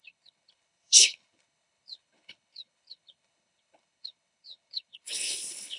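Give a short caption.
A small bird chirping over and over in short, high chirps.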